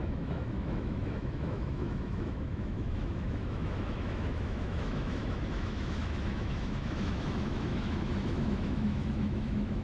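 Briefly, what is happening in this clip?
Freight cars of a long mixed freight train rolling past close by: a steady rumble of wheels on rail.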